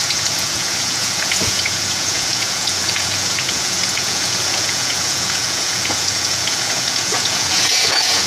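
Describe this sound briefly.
Potato strips frying in shallow oil in a frying pan, still pale at an early stage: a steady sizzle with small crackles throughout.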